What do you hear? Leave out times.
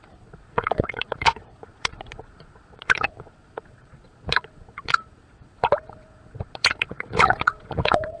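Choppy sea water sloshing and slapping around a camera at the waterline.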